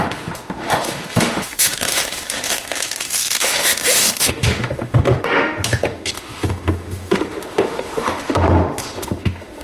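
Plastic packaging crinkling and rustling as a new Nespresso Vertuo Plus coffee machine is lifted out of its box and unwrapped. There are a few dull knocks as the machine is handled on the counter, about halfway through and near the end.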